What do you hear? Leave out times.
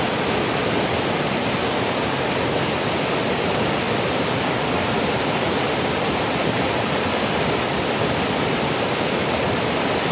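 River water rushing over rocks in shallow rapids: a steady, even rush.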